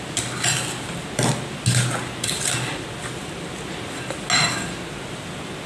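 A plastic spoon stirring flour into butter and sugar in a glass bowl, knocking against the glass a few times, with one louder knock about four and a half seconds in.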